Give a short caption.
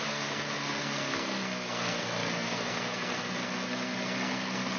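Toro CCR 2450 snowblower's two-stroke engine running.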